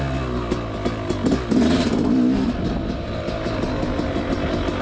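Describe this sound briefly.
Yamaha YZ250X two-stroke dirt bike engine being ridden, revving up and down over and over with its pitch rising and falling through the gears.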